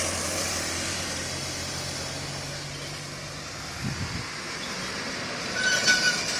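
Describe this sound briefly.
Diesel truck engines running at a sharp bend.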